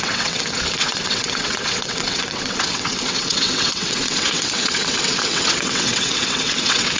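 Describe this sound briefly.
Salmon fillet frying in a hot stone-coated frying pan: a steady sizzle with a dense crackle of small pops and spits.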